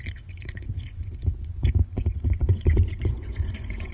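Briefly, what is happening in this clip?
Muffled water moving around a submerged camera.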